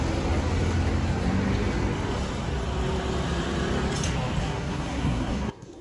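Steady low rumble of road traffic noise. It cuts off suddenly near the end, leaving a much quieter background.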